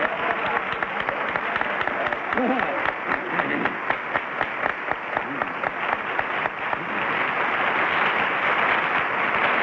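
Studio audience applauding steadily, a dense patter of many hands clapping, with a voice or two faintly heard through it.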